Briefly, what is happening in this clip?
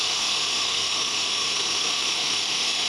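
BPI 112 rock drilling rig running with a low, steady hum.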